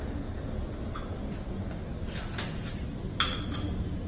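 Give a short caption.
Steel clutch parts of a ZF 8HP70 automatic transmission clinking and clanking as the E clutch pack is taken apart by hand.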